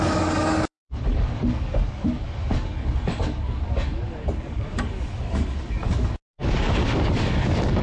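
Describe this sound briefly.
Passenger train running, heard from an open coach doorway: rushing wind and rail noise.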